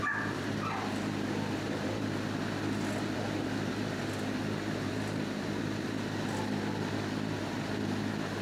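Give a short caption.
Dogs in a shelter kennel block barking.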